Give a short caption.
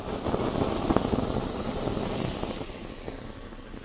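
Marshmallows on a skewer burning in a flame.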